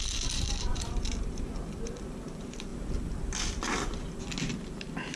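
Rustling and handling noise from fishing tackle being picked up and moved on a table. A rustle at the start, then scattered light clicks and taps.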